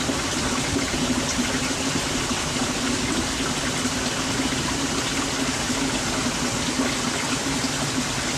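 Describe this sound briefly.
Steady rush of running water, with a low hum underneath.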